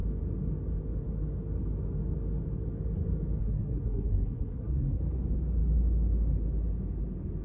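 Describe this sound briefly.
A car driving along a city road: a steady low rumble of engine and tyre noise that swells and eases a little with speed.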